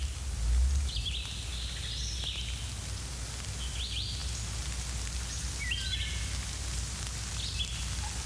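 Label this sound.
turkey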